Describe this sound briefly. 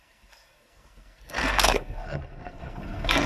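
Kayak capsizing and rolling back upright in a pool.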